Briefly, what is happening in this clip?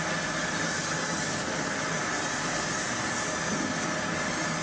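Tyre-recycling rubber crushing machine with a rotating mesh drum screen running: a loud, steady mechanical noise with a constant hum of fixed tones and no breaks.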